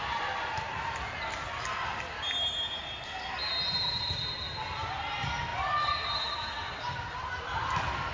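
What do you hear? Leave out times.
Volleyball being played in a large gym hall: players and spectators calling out over one another, with the ball being hit and bouncing, and short high squeaks now and then.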